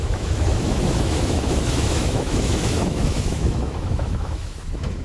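Wind buffeting the microphone in a moving open-top jeep, loud and gusty, with the vehicle's low rumble underneath.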